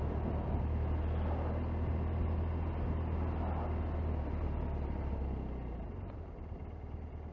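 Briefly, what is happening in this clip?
Motorcycle riding on town roads: a steady low rumble of engine and wind on the microphone.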